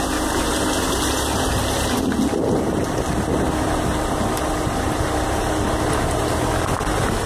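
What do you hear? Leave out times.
Car driving along, a steady engine hum and road noise mixed with wind rushing over the microphone.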